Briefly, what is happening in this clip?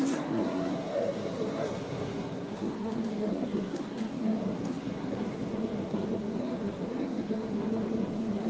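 Subway train running.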